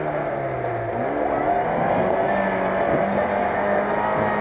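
Lada Niva's engine revving as the 4x4 pulls through deep mud. The revs drop over the first second, then pick up and hold steady, with one brief knock about two seconds in.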